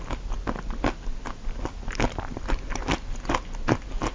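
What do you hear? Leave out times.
Close-miked biting and chewing of frozen red jelly pieces studded with nuts. A steady run of crisp crunches and crackles goes on throughout, with louder bites now and then.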